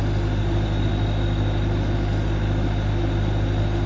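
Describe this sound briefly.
Diesel engine idling steadily, with no change in speed.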